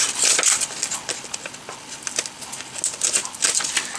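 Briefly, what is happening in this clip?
Sheets of paper and translucent vellum being handled on a cutting mat: light, uneven rustling and crinkling with small ticks and taps.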